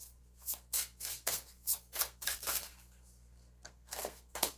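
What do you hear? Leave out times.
Tarot and oracle cards being shuffled by hand and dealt onto a wooden table: an irregular run of crisp card snaps and taps, coming in bursts with short pauses between.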